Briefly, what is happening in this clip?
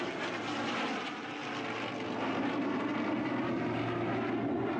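An F-35A's F135 turbofan and a P-51 Mustang's piston engine flying past together in formation, a mixed jet and propeller roar.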